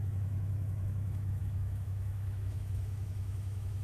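Class A semi-truck's diesel engine, heard from inside the cab, running at a steady speed while the truck drives in gear: an even, low drone that neither rises nor falls.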